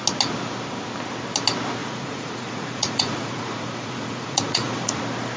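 Computer mouse button clicking: four pairs of sharp clicks, one about every one and a half seconds, over a faint steady hum.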